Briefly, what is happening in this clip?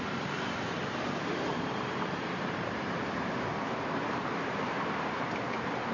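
Steady road traffic from a busy multi-lane road, cars passing close by with their engines and tyres making a continuous noise.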